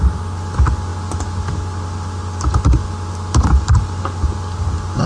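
Computer keyboard typing: a few scattered keystrokes, the loudest a little past the middle, over a steady low hum.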